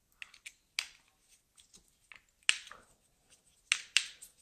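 A series of sharp, irregularly spaced metal clicks as a folding hex-key set is handled and its hex key is fitted into a folding knife's screw, with the loudest clicks in the second half.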